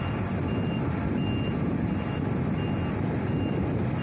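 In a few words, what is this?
reversing alarm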